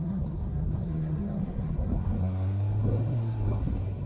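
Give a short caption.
Touring motorcycle's engine running under way.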